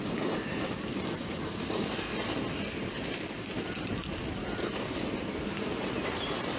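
Green moringa drumsticks snapped into pieces by hand: a scattering of faint crisp clicks and crackles, most of them about three to four seconds in, over a steady outdoor background.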